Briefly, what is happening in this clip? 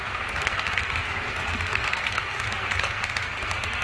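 Model freight train's cars rolling past on the layout track: a steady rolling clatter of wheels on rail over a low rumble.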